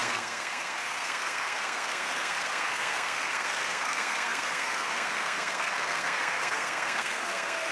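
Audience applauding: steady, sustained clapping from many people, thinning out near the end.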